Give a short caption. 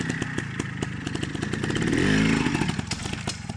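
Yamaha TY250 trials motorcycle's two-stroke single-cylinder engine running, growing louder as the bike comes closer.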